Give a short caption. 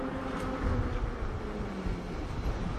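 Wind rushing over the microphone and tyre noise from a moving Lectric XP e-bike.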